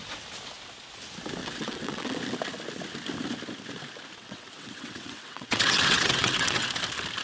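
Apples tipped out of a plastic-lined box onto a heap: a dense rumbling clatter of many fruit knocking and rolling against each other. About six seconds in comes a louder burst of crinkling plastic and tumbling apples, which then fades.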